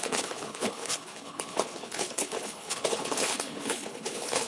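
Wrapping paper crinkling and rustling as a gift is unwrapped by hand, in irregular crackles that grow busier in the last second and a half.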